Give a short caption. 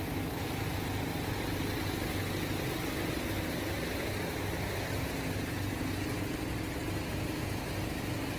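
Heavy diesel engines idling steadily, a continuous low rumble.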